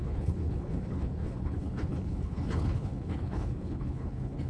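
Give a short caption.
Steady low rumble of an ALS intercity bus's engine and tyres on the road, heard from inside the cabin while it drives.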